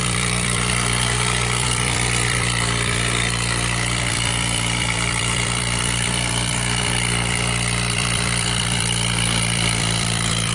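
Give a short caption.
Modified diesel tractor engine at full throttle under heavy load in a tractor tug-of-war, pulling hard enough to lift its front wheels.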